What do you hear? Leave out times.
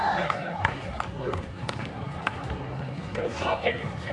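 Voices of street hockey players and onlookers talking and calling out, with a few sharp clacks.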